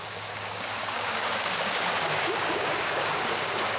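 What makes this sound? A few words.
noise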